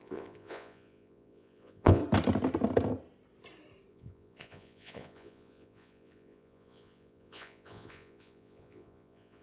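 Dishes and containers handled on a kitchen counter close to the microphone: small knocks and taps, with one loud rattling clatter about two seconds in that lasts about a second.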